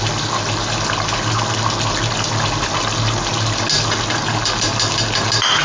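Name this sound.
cooking pot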